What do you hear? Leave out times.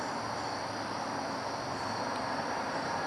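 Steady rushing woodland background noise that grows slightly louder.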